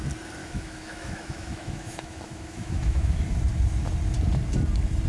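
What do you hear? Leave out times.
Outdoor field ambience picked up by a camera microphone, with a steady low hum.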